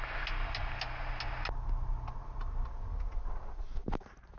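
Ikarus C42B microlight's engine idling on the ground after landing, heard through the cockpit intercom, with several sharp clicks in the first two seconds. About four seconds in, a loud click as a headset is pulled off, and the sound briefly drops away.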